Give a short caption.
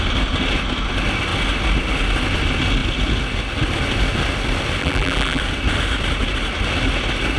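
Kawasaki Ninja 650's parallel-twin engine running at a steady highway cruise, mixed with constant wind rush over the microphone.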